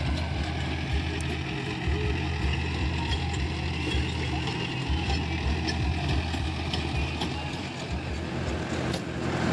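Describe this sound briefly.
Tractor engine running steadily.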